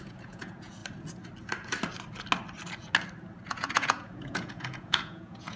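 Cardboard packaging handled by hand: irregular clicks, taps and rustles, a few sharper ones among them.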